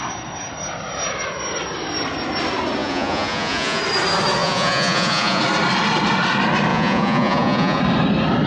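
A jet aircraft passing by. Its engine noise swells steadily to its loudest about six to seven seconds in, with a high turbine whine that slides slowly down in pitch as it goes.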